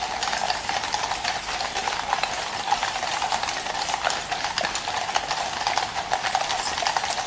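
Hooves of two shod horses walking on the road, clip-clopping in an irregular, overlapping rhythm: a Household Cavalry grey and a police horse.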